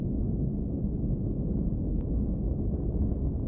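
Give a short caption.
Long March 4C rocket's first-stage engines during liftoff and climb: a steady, deep rumble.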